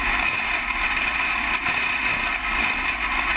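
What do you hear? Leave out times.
Small engine of a junior champ kart running steadily at racing speed, heard close up from a camera mounted on the kart.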